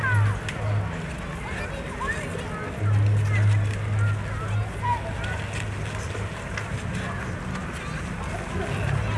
Hafen, Tempelhof, Berlin - harbour area, ambience
ambience above the tempelhof harbour. the area on this Saturday afternoon was dedicated to shopping and leisure activity
(SD702, DPA4060)